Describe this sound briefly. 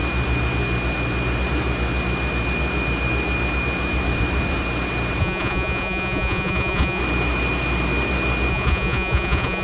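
Steady hum and hiss of aquarium pumps and pumped water running into a tank, with a faint high whine.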